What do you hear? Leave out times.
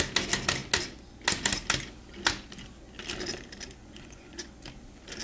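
Plastic toy trains being pushed and handled on a tabletop.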